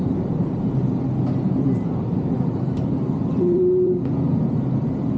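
Steady low rumble and clatter of a busy supermarket, with a brief single held tone about three and a half seconds in.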